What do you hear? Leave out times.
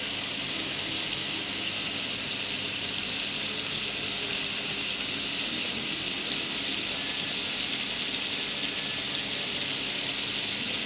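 Chicken and potato curry simmering in a karahi after hot water is added, with a steady bubbling sizzle.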